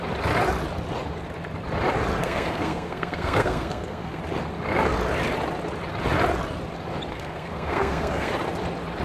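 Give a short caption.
Motorcycle engine running as the bike rides tight figure-eight turns around pylons.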